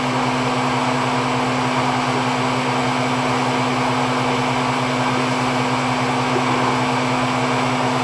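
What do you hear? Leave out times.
Malyan M150 3D printer's cooling fans running with a steady whir and low hum.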